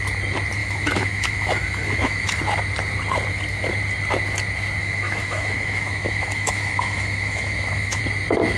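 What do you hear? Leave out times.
People eating boiled balut eggs at a table.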